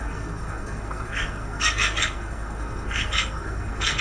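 Mouth sounds of chewing a sticky licorice Mentos: a few short, soft wet clicks in quick little groups, over a steady low hum.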